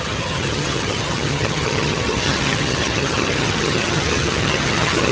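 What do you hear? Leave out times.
Rough sea surf breaking steadily against the rocky shore, with wind gusting on the microphone.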